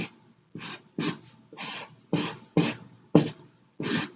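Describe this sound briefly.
Sharpie marker strokes on a sheet of paper: a faint, irregular series of short scratches with brief pauses between them, as a small face is drawn.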